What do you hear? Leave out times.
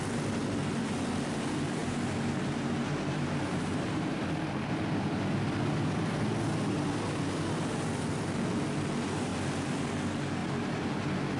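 Several racing go-kart engines running at speed as the pack laps the track, a steady, dense engine drone at an even level, carried inside a large enclosed arena.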